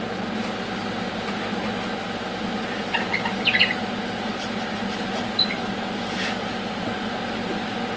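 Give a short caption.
Rainbow lorikeet giving short, high squeaky chirps: a single one.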